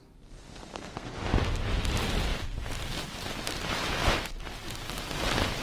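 Hands rubbing over a binaural dummy-ear microphone and its silicone ears, a close, rain-like rustling that swells and fades in slow strokes.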